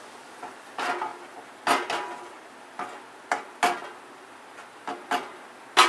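A spoon knocking and scraping against a kadai while stirring boondi that has soaked up its sugar syrup: about ten separate, irregular clinks and knocks.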